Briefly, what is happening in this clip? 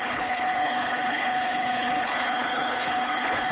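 Hydraulic log splitter running with a steady whine from its motor and pump, while the ram forces logs against the splitting wedge.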